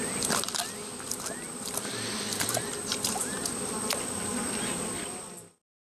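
Insects buzzing in a steady high-pitched drone, with short chirps and a few sharp ticks over it. The sound cuts off abruptly near the end.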